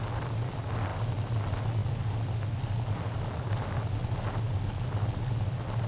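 Bicycle riding along a compacted gravel path, heard through a bike-mounted camera's microphone: a steady low rumble of wind and tyre noise with swells of hiss about once a second, over a faint steady high whine.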